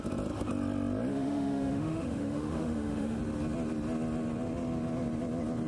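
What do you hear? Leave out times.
Dirt bike engine running under way, its pitch rising and falling as the rider works the throttle.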